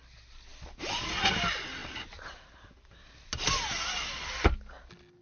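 Handling noise from hands working inside a glass reptile enclosure while a small sensor is stuck up: two stretches of scraping and rustling, each about a second long, then a sharp knock near the end.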